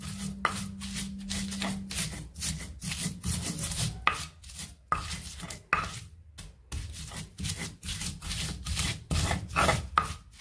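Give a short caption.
Stone pestle crushing and grinding chillies and shallots against a stone mortar (cobek and ulekan): quick, repeated grinding strokes.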